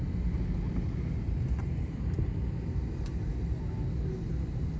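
Steady low rumble of an Airbus A320-family jet's cabin, heard from inside during taxi: engine and airframe noise with no distinct events.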